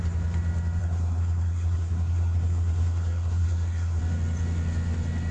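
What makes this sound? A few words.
beet harvester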